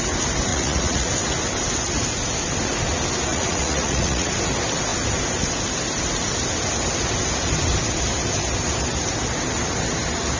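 Heavy rain pouring down steadily in a windy storm, a dense even hiss with a low rumble of wind underneath.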